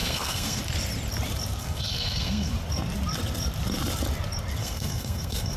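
Goats bleating, two short bleats about one and a half seconds in and again near the end, with light clicks and rustles from woven plastic sacking being handled. A faint, high, even chirping runs underneath, about four times a second.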